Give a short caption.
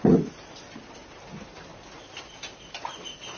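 Eating by hand: fingers mixing rice on a steel plate and chewing, heard as scattered small clicks and ticks.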